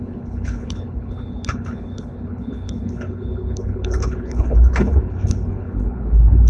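Hong Kong tram No. 120, a rebuilt fifth-generation double-decker tram, running, heard from inside its lower deck: a steady low rumble and hum with frequent sharp clicks and rattles, the rumble swelling about four and a half seconds in and again near the end.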